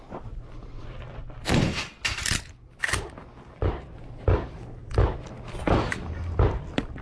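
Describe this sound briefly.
Shotgun shots at a shooting range, dozens of sharp reports in quick, irregular strings.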